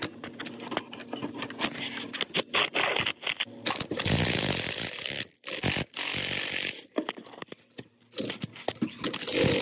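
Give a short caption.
A ratchet wrench on the 15 mm nuts that hold a new catalytic converter to its studs, clicking in bursts as the nuts are run down and tightened in turn, with metal clinks and scrapes between.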